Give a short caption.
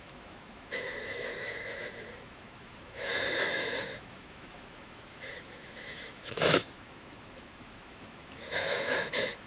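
A woman crying quietly: irregular shaky, breathy sobs and sniffles.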